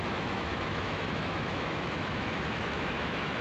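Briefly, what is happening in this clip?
Steady, unbroken rush of noise with a faint low hum inside a ferry's vehicle deck, typical of the ship's engines and ventilation running.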